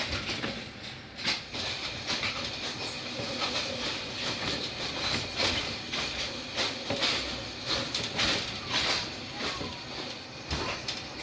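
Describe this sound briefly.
Passenger train running over the track as it enters a station, wheels clattering over rail joints and points.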